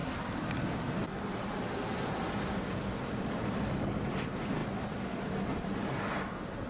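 Steady rush of strong wind and road noise in a moving car, with a low engine hum underneath.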